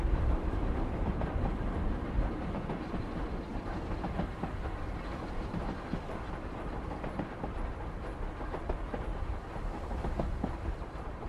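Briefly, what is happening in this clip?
Steam train hauled by Bulleid Battle of Britain class Pacific 34053 running along the line, heard from a coach behind the engine, with wheels clacking over the rail joints.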